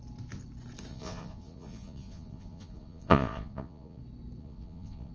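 Barbecue-sauced pork ribs being pulled apart by hand and eaten close to the microphone, with soft handling noises. A sudden loud sharp sound comes about three seconds in, and a smaller one half a second later.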